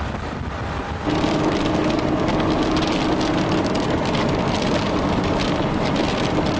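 Inside a moving vehicle: road and wind noise, then from about a second and a half in a louder, dense patter of rain hitting the car over a steady hum from the engine and tyres.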